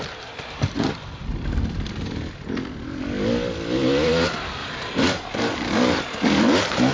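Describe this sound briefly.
Dirt bike engine revving hard and easing off again and again as it is ridden, its pitch sweeping up and down in quick rises and falls as the throttle is opened and closed.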